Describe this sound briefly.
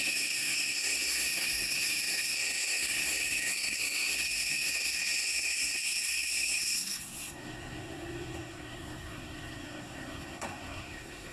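Pegas band saw with a narrow blade cutting straight through a redwood 4x4, a loud steady rasping whine.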